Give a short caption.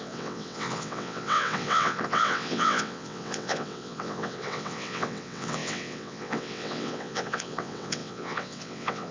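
Hand-cranked automaton with 3D-printed plastic gears and a wooden frame running, its gears and linkages turning with many irregular clicks and knocks.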